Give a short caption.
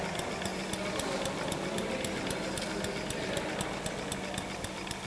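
A small engine running steadily.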